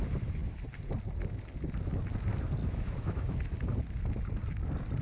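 Wind buffeting the GoPro microphone while a recumbent trike rolls along a dirt trail, with scattered small clicks and rattles from the tyres and frame on the gravel.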